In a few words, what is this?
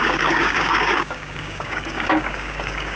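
pouring water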